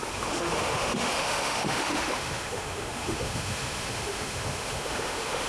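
Low, steady wash of water lapping around a small boat, slightly fuller for a second or two near the start.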